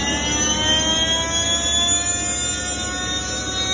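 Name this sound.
water jet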